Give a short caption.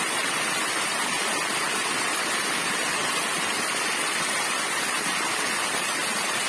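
Small waterfall splashing onto rocks and into shallow water, a steady rush with no change.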